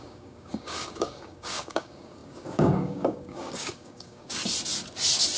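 A few light knocks and handling sounds, then about four and a half seconds in, sandpaper rubbing by hand on the wet primed car panel starts: a steady rasping in rhythmic strokes as the primer is wet sanded.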